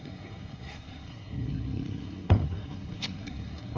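Low rumble of a motor vehicle running nearby, growing louder about one and a half seconds in. A single sharp knock about halfway through is the loudest sound.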